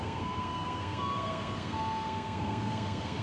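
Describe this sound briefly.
Electric commuter train moving slowly through the station with a steady low rumble. Thin high squealing tones at several pitches come and go over it.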